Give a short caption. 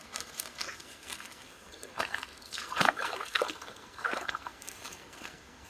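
A shallow creek trickling steadily.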